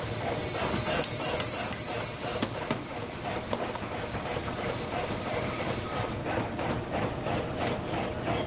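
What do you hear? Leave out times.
Power forging hammer pounding a red-hot axe-head blank on its die in rapid, repeated blows, over the steady hum of the machine.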